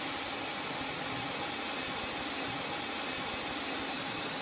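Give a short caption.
Steady jet aircraft engine noise, an even hiss-like rush that steps louder and quieter several times as the shots change.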